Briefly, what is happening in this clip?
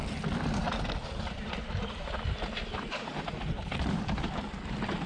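Indistinct voices of people talking in the background over an uneven low rumble of wind on the microphone.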